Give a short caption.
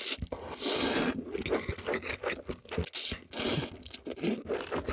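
Close-miked eating: crunchy bites and chewing of fried dumplings, with longer rushes of noise as spicy ramen noodles are slurped.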